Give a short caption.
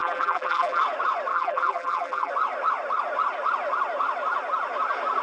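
A siren sounding continuously, its pitch sweeping up and down in quick repeated cycles.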